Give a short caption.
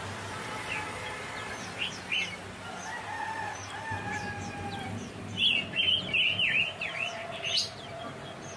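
Birds chirping: several bursts of quick, high chirps, with a few longer, lower drawn-out calls in between.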